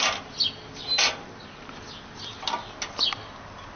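Two short rushes of noise, one at the start and one about a second in, then faint chirping of small birds.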